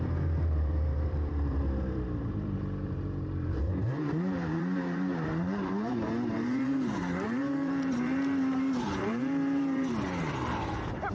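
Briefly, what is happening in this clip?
Snowmobile engine revving up and down over and over as the sled is ridden through deep powder, with repeated throttle rises and drops.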